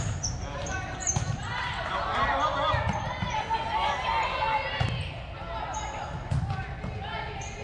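Indoor volleyball rally: the ball is struck sharply about four times, a few seconds apart, while players and spectators call out in a large echoing gym.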